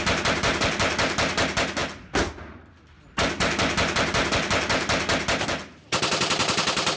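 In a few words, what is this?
gun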